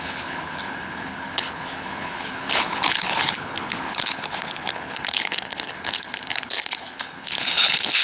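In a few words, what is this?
booster pack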